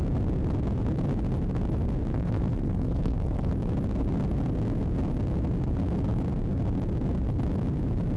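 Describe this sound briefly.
Airbus A330 jet engines at takeoff thrust, heard from inside the cabin over the wing: a loud, steady low rumble through the takeoff roll, liftoff and initial climb.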